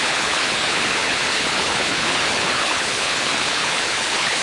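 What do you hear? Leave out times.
Two duct-taped rolls of over 32,000 firecrackers going off, loud.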